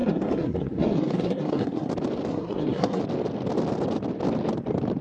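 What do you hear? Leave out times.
Wind buffeting the microphone.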